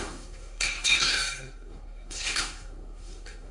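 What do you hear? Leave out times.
Hammer striking a chisel to cut away the rotten base of a wooden door casing, in runs of quick, sharp, ringing blows with short pauses between.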